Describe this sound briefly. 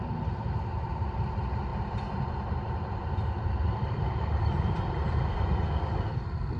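Shunting locomotive running, with a steady whine over its low rumble.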